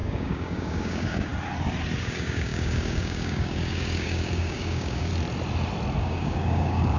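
A steady low engine drone under a hiss, growing a little louder near the end.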